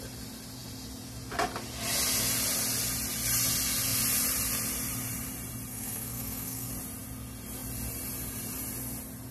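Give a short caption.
Frying pan sizzling as food cooks in hot butter.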